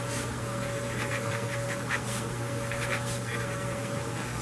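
Felt-tip marker writing on a whiteboard: short, irregular scratching strokes as a line of words is written, over a faint steady hum.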